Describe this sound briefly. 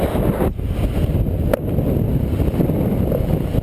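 Skateboard wheels rolling fast down a mega ramp, a steady rumble mixed with wind on the microphone.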